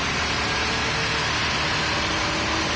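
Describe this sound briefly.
Off-road side-by-side engine running under way.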